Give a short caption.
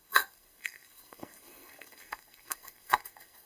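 Gloved hands setting a cylinder liner into a Reliant engine block: scattered light clicks and scrapes.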